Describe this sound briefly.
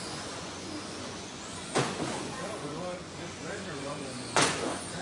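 Electric RC touring cars racing on a carpet track: a steady mix of high motor whines that glide up and down as the cars pass.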